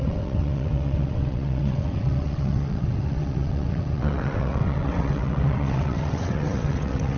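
A steady low rumble, with faint scattered clicks and crunches of a small dog gnawing and mouthing a cooked ham bone.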